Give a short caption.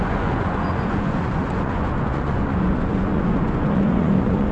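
Motorcycle riding in city traffic, picked up by a helmet-mounted action camera: loud, steady engine and road noise.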